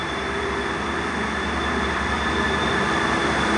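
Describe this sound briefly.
Two coupled Class 159 diesel multiple units pulling out and passing close by, their underfloor Cummins diesel engines working under power over the sound of wheels on rails.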